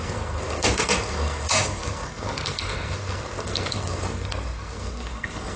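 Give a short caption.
Beyblade Burst spinning tops in a plastic stadium.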